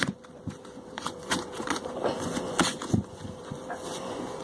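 A paper wrapper being peeled and torn open by hand: a string of irregular small crackles and ticks, over a faint steady hum.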